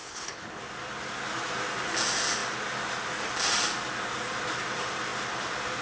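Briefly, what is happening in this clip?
Electric arc welding on scrap steel.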